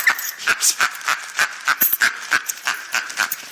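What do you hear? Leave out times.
A small Schnoodle dog makes quick short vocal bursts as it lunges and bites at a toy in play.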